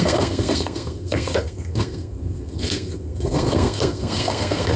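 Reading cards being handled and shuffled by hand: faint, irregular papery flicks and rustles as the cards are sorted and turned.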